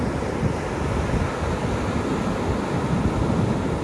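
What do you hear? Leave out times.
Pacific Ocean surf breaking and washing up a sandy beach: a steady rushing wash that swells and eases as the waves come in.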